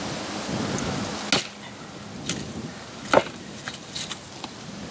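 Axe splitting birch firewood on a chopping block: two sharp blows about two seconds apart, with a few light knocks of wood between.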